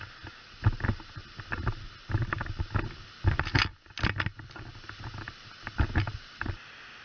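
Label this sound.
river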